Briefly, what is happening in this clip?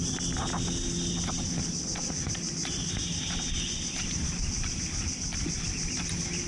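Steady high-pitched insect buzzing.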